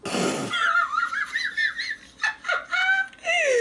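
A woman laughing: a breathy burst, then high-pitched, wavering giggles in short bouts, ending on a long note that falls in pitch.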